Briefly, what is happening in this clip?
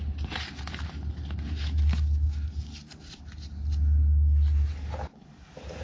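Socket ratchet clicking in a run of quick strokes in the latter half as the crankshaft position sensor bracket bolt is tightened.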